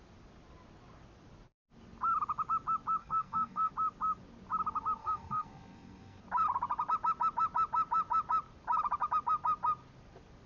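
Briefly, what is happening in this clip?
Zebra dove (perkutut) cooing.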